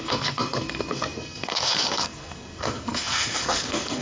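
A plastic Raspberry Pi TNC case being handled as its top is fitted back on: a string of sharp plastic clicks and knocks, a louder cluster about two seconds in, then a soft scraping rub near the end.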